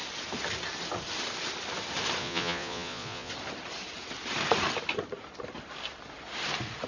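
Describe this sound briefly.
Continuous rustling and shuffling with scattered knocks and clicks, as someone carrying the camera moves around the goat shed.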